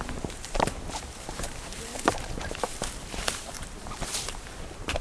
Trehörningsjö, vandring på stig - Walking trail
Walking alongside the Husån rapids through the woods on the trail back to Kerstins Udde for coffe discussions about the sound experiences on the soundwalk on World Listening Day, 18th july 2010.
Sweden, 18 July